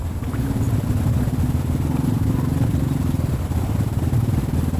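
A small engine running steadily, a low even hum with no change in pitch.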